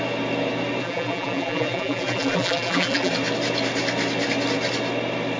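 A steady machine hum in a small room. About two seconds in, a crackly, rustling noise with rapid ticks joins it for about three seconds.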